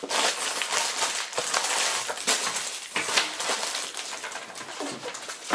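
Thin clear plastic bags crinkling and rustling as they are handled and pulled off mesh squishy stress balls, with a run of short crackles.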